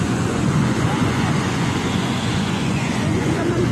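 Steady wash of ocean surf on a beach, mixed with wind on the microphone, with faint voices in the background.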